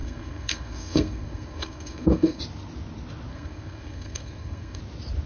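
Mostly near silence, with faint handling sounds of fingers working a sticker onto a small plastic toy. There are a few light clicks and soft taps, the loudest a dull tap about two seconds in.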